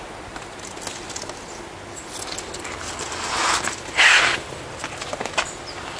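Kitten's paws scuffling and pattering on concrete paving as it pounces at a feather toy, with light clicks and one brief louder scrape a little past the middle.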